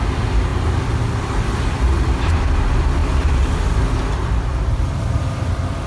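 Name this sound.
hum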